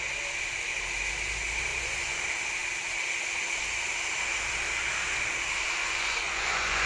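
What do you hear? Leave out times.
A fine shower spray of water hissing steadily and spattering onto garden foliage.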